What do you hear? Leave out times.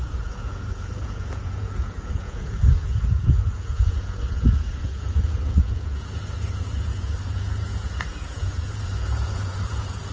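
Regner Paul live-steam tram locomotive running on a garden railway: a steady high hiss from its burner and steam, over an uneven low rumble. Its burner has a secondary air hole milled in the collar, which makes it quieter and its flame more regular.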